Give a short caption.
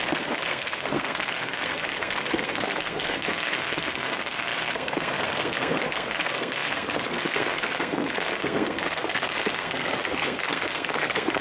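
Dense, unbroken barrage of firecrackers and fireworks.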